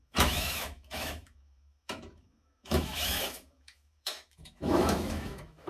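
Small electric screwdriver running in three short bursts of about a second each, backing screws out of the side of a metal switch-module chassis.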